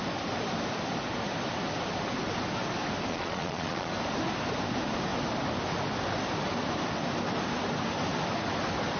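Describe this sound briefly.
Loud, steady rush of water at a canal lock.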